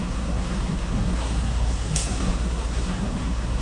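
A steady low mechanical hum, with one sharp click about two seconds in.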